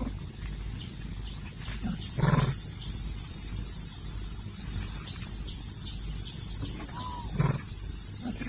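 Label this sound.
monkey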